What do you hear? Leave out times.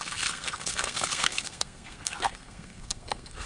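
Sloshing and small splashes in shallow muddy water as a person wades barefoot and feels through it by hand, with many little drips and clicks.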